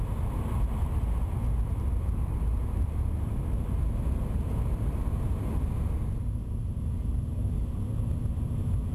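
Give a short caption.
Cabin noise of an N700-series Shinkansen running at speed through a tunnel: a loud, steady rumble with a hiss on top.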